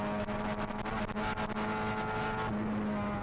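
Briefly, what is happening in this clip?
Opel Astra rally car's engine heard from inside the cockpit, pulling hard through the gears with the pitch climbing in each gear and dropping at each upshift.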